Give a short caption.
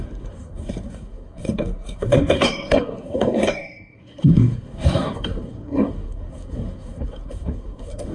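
A box spanner scraping and clinking against a ceramic basin and its waste fitting as it is tried on the waste backnut, which it does not fit.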